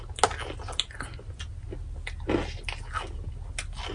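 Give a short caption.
A person chewing food close to the microphone, in irregular short bursts. A metal fork clicks now and then against a clear plastic food container. A steady low hum runs underneath.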